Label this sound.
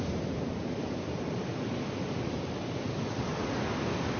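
ocean surf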